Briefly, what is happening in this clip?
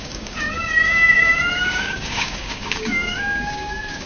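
Ducklings peeping.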